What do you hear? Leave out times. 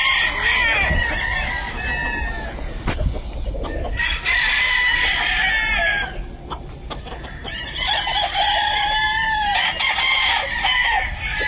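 Several gamefowl roosters crowing again and again, some far off and some close, with the calls overlapping.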